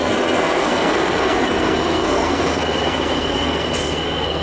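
NH90 twin-turbine military helicopter flying low and close, its rotor and turbine noise loud and steady with a thin high whine.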